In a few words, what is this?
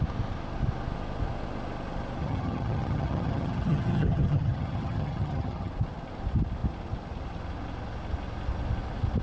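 car engine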